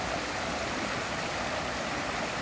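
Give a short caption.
Rocky stream swollen after several inches of rain, water rushing and babbling over boulders and riffles in a steady, unbroken flow.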